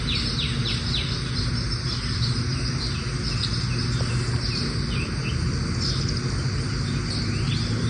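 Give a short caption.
Small birds chirping in short quick bursts over a steady low background hum.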